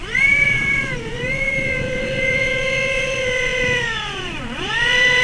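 Electric motor whine of an RC model aircraft carried close to the microphone, over heavy wind noise. The throttle comes up under half a second in and holds steady, then is chopped briefly about four and a half seconds in, the pitch dropping sharply before climbing back.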